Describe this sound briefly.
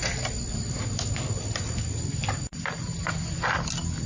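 A steady high-pitched insect drone, like crickets, over a low hum, with scattered short clicks and knocks.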